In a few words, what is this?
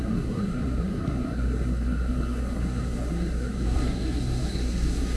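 vehicle engine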